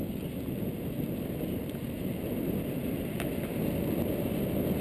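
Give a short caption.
Wind buffeting the camera's microphone while riding a bicycle, mixed with the rumble of knobby tyres over paving stones and concrete sidewalk.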